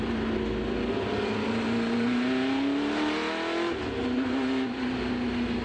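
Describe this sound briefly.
Ford GT40 Mk1's small-block Ford V8 racing engine, heard from inside the cockpit at full race pace. The engine note climbs and falls again and again, with sharp breaks as the driver lifts and changes gear.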